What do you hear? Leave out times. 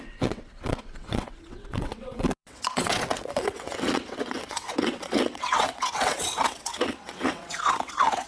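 Thin ice being bitten and chewed close to the microphone: crisp crunching and crackling.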